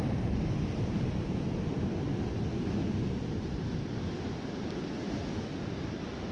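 Ocean surf washing ashore mixed with wind buffeting the microphone: a loud, steady rushing noise, heaviest in the low range.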